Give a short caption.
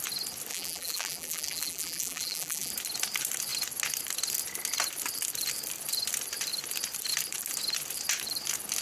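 Outdoor nature ambience: a few short bird calls and two brief trills stand out over a high, evenly pulsing background and scattered faint clicks.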